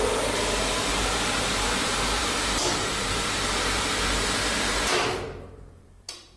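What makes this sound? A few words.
hydraulic pump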